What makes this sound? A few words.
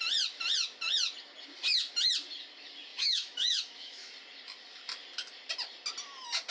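parakeet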